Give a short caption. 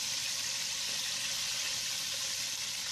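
Batter-coated chicken drumsticks deep-frying in a pot of oil over a medium-low flame, giving a steady, even sizzle.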